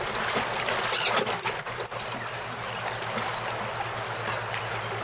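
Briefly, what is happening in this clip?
Bird calls.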